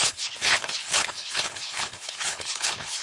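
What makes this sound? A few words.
banknotes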